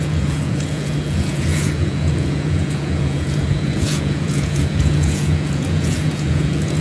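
Fingers rubbing and dabbing egg wash over soft raw bread dough, making faint wet squishing and patting sounds, over a steady low hum.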